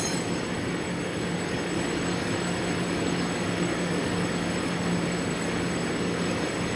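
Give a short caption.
Taiwan Railways EMU500-series electric commuter train standing at a platform, its onboard equipment giving a steady hum.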